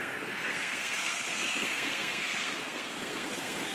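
Highway traffic passing on a wet, snow-covered road: a steady hiss of tyres that swells as a vehicle goes by.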